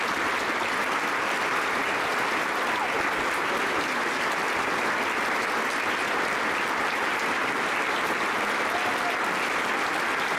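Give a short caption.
Large audience applauding steadily, with a few cheers rising above the clapping now and then.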